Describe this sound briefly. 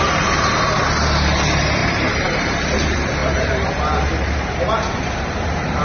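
Street ambience.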